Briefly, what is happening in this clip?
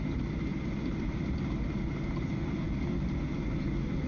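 Boeing 737-800's CFM56-7B turbofan at taxi power, heard inside the cabin beside the engine: a steady low rumble with a constant high whine on top.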